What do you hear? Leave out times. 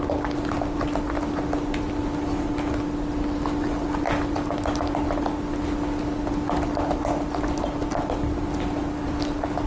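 A utensil clicking and scraping in a pot as mashed potato is stirred and worked with warm milk, in scattered runs of quick taps. A steady low hum runs underneath.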